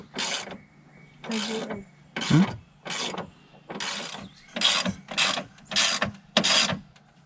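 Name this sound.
ratchet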